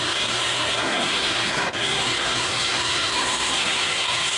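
Steam locomotive standing with steam escaping, giving a steady hiss with a faint low hum underneath; the hiss dips briefly about two seconds in.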